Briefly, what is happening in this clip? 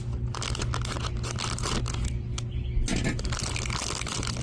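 A crinkly printed blind-bag packet crackling as it is handled.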